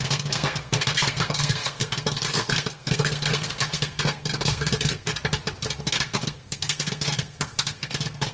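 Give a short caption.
Roosevelt Popper kettle popcorn machine in full pop: a dense, continuous crackle of kernels bursting in the hot kettle, over the steady low hum of its stirring motor.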